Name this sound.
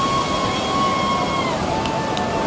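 cheering voice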